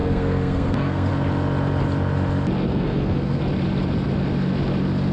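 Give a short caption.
Small outboard motor of a one-person skiff running steadily under way, with wind and water noise.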